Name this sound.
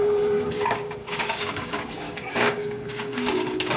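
drain snake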